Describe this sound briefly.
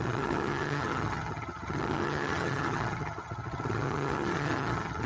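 1994 Suzuki DR350's single-cylinder four-stroke engine, fitted with a Mikuni TM33 pumper carburetor, idling steadily.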